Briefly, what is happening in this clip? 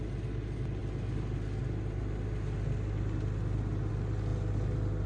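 Engine of a small stand-on tracked loader running steadily as it carries a tree with its root ball across a lawn.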